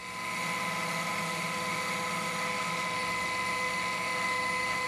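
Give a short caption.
A stationary woodworking machine's motor and cutter start up and run with a steady, even whine made of several tones.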